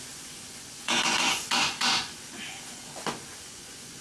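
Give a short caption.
Green beans sizzling as they sauté in bacon-garlic butter in a large aluminium stockpot.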